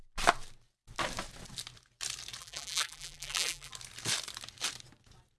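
Foil wrapper of a trading-card pack being torn open and crinkled by hand, in several bursts of rustling with short pauses between them.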